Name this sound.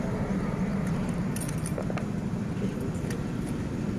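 car horn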